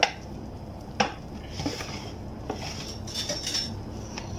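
A knife cutting pizza on a metal baking tray: two sharp clicks of the blade striking the tray, one a quarter-second in and one about a second later, then fainter taps and scraping.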